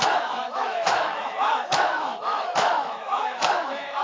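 A crowd of mourners beating their chests in unison in matam, five sharp slaps landing together at just over one a second, with many men's voices calling out between the strikes.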